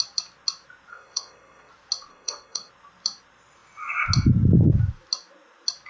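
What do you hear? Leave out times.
Sharp clicks of computer input presses, about twenty at an uneven pace, as a menu is stepped through.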